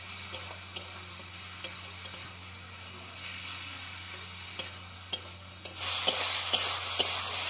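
Food frying in a pan and being stirred, the utensil knocking and scraping against the pan every half second to a second over a steady sizzle. About five and a half seconds in, the sizzling suddenly gets much louder and stays loud.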